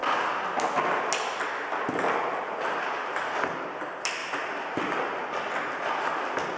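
Celluloid table tennis balls clicking off the table and the bats in quick succession during a multiball drill: the coach feeds ball after ball and the player returns them with backhand and forehand strokes.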